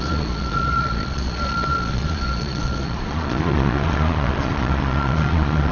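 City street traffic: a steady low rumble of passing vehicles, with a thin, steady high-pitched tone that drops out briefly now and then.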